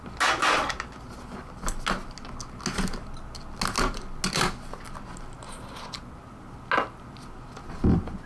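Cardboard trading-card box being handled and opened on a tabletop: irregular clicks, taps and light scrapes.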